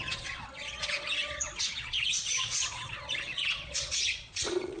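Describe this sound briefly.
Budgerigars chirping and chattering: many short, rapid, overlapping calls, dense and continuous.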